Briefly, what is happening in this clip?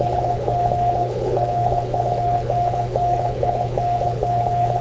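Morse code (CW) received on the 40 m band through an Icom IC-7300: a single tone of about 700 Hz keyed on and off in dots and dashes at about 20 words per minute. It sits over band hiss narrowed by a 500 Hz filter, with a steady low hum beneath.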